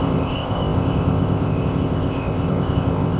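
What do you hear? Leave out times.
Car ferry MV St Clare's engines running with a steady low drone as the ship passes, over a constant wash of noise.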